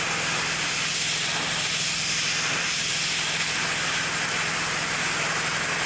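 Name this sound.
airbrush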